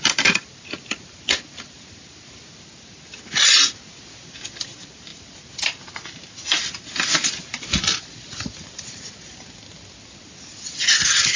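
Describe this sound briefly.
Hands handling a CD in its plastic jewel case: scattered clicks and snaps of the case and short scrapes and rustles of the paper inserts.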